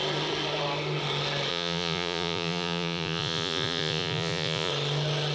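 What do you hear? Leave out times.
John Deere 6920 tractor's six-cylinder diesel engine running hard under full load as it drags a weight-transfer sled, a loud steady drone.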